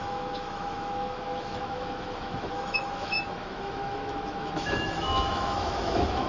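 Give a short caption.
Nagoya Municipal Subway 5050 series train running, heard from inside the car.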